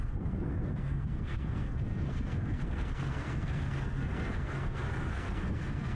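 Car ferry under way: a steady low engine hum over an uneven low rumble, with wind buffeting the microphone.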